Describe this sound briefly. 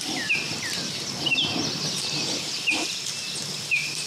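Soft scraping and rustling of fingers digging into the soil of a pot of rooted cuttings. A small bird chirps repeatedly throughout.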